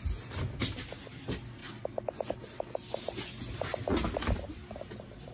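Handling noise from a handheld camera moving through a boat cabin: a few dull thumps, the loudest just after three and a half seconds in, with a quick run of short squeaks and ticks around them.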